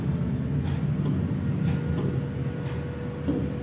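Light, irregular taps of a pen or finger on an interactive smart board's screen as rectangles are drawn. A faint steady hum comes in about halfway through.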